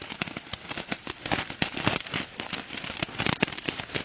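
Consumer fireworks popping: many small, rapid pops in an irregular crackle, some louder than others.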